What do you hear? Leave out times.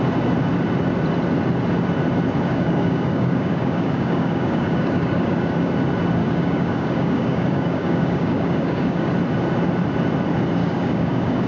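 Jet airliner cabin noise in flight: a steady rush of engine and airflow noise with a constant low hum and a faint high whine.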